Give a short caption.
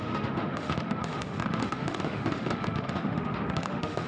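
Many fireworks going off together: a dense, unbroken crackle of bangs and pops, with a faint steady whine underneath.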